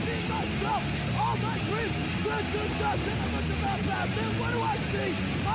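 Metallic hardcore punk band playing from a 1985 demo tape: distorted guitars, bass and drums at a steady loud level, with repeated bending, arching pitch glides over a thick, noisy low end.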